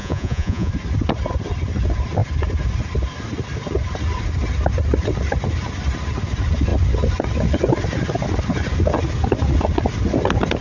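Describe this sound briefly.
Road rumble and wind noise from a moving car, with wind buffeting the microphone and scattered sharp clicks.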